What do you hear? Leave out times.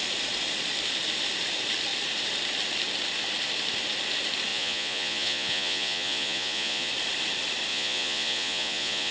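Small waterfall, with thin streams of water falling and splashing over mossy rock, making a steady rush.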